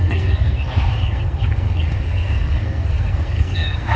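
Birds chirping in short calls and brief whistles over a steady low rumble.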